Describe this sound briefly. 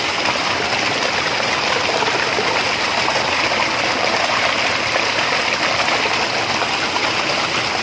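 Steady rush of stream water flowing through a mesh net fish trap.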